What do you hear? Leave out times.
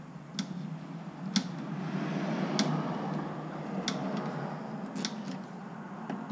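Glue-on paintless dent puller being worked on a motorcycle fuel tank to pull a dent.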